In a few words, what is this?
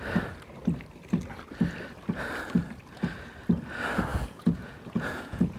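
kayak pedal drive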